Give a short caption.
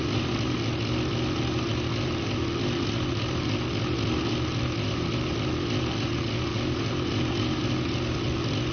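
Ranew 130 industrial zigzag sewing machine running steadily at speed, its needle stitching continuously while fabric in a hoop is moved by hand for free-motion embroidery.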